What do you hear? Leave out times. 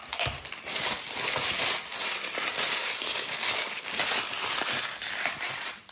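Plastic packaging crinkling and rustling in irregular bursts as a poly mailer is cut open with scissors, pulled apart, and the clear plastic bag inside is handled.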